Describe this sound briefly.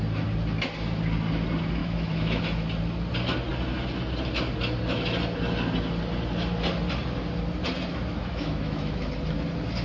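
Bobcat S130 skid-steer loader's diesel engine running under work, its pitch shifting as it drives and moves the bucket, with scattered clanks and scrapes from the steel bucket on the asphalt.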